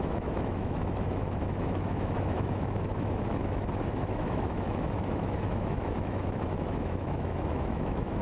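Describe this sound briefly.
Classic Mini's 1380cc four-cylinder engine droning steadily at cruising speed.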